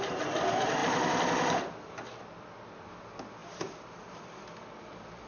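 Janome Jem Platinum 760 sewing machine stitching a zigzag for about two seconds, picking up speed and then stopping suddenly, followed by a few light clicks.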